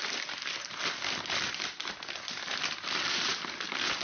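Crinkly packaging being handled and opened by hand: a dense, continuous stream of close crackles and rustles.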